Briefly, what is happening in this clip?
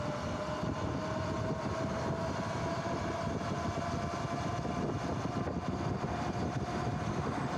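Sur-Ron X electric dirt bike's drivetrain whining as it accelerates from a stop.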